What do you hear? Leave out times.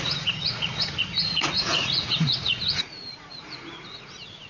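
Small birds chirping in quick repeated calls, over the rustling and snapping of cucumber vines and leaves as the fruit is picked by hand.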